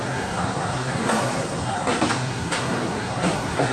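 Indoor security-checkpoint ambience: a steady low hum under faint voices, with several short knocks and clatters from about a second in, as bags and plastic trays are handled on the screening table.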